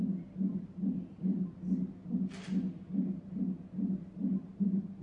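Fetal heartbeat played by a cardiotocograph (CTG) Doppler monitor: a steady, rapid pulse of about two and a half beats a second, matching the monitor's reading of about 140 beats per minute, a normal fetal heart rate. A brief hiss comes about halfway through.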